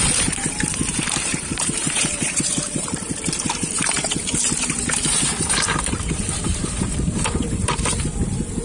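Hands digging and pulling in wet mud and water-hyacinth stems, with scattered short clicks and rustles, over a steady, fluttering low rumble.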